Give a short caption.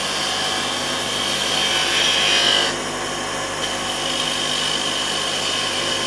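Wood lathe running steadily while a turning chisel cuts into a spinning wooden blank, shaping beads.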